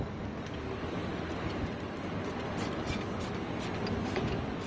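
Ratchet wrench clicking in short strokes, about three clicks a second, as bolts are tightened down, over a steady low background rumble.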